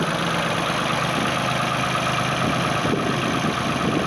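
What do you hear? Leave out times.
Ford 445 loader tractor's three-cylinder diesel engine running with a steady clatter while the loader is worked and the tractor drives off.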